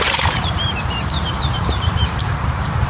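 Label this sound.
keepnet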